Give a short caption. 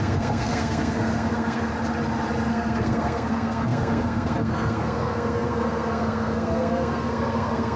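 Hydraulic excavator's diesel engine and hydraulics running steadily under working load as the bucket digs, a constant low hum heard from inside the operator's cab.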